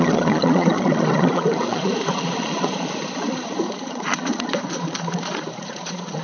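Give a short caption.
Scuba regulator exhaust bubbles heard underwater.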